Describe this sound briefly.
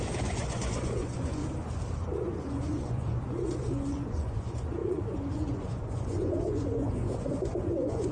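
Domestic pigeons cooing in a run of short, low, repeated calls.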